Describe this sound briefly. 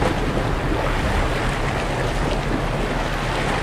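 Wind buffeting the microphone over a steady wash of harbour water, a low rumbling noise with no clear engine note.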